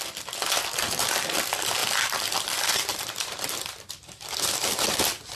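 Small plastic bags of diamond-painting rhinestones crinkling as they are handled, with a brief lull about three and a half seconds in.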